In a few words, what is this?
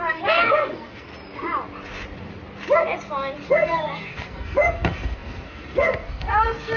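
dog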